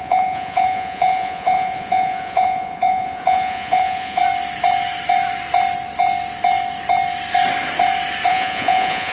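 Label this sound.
level crossing, train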